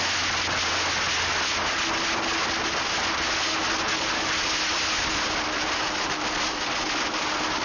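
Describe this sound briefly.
Steady rushing wind noise on the onboard action camera's microphone of an open Locost race car at speed.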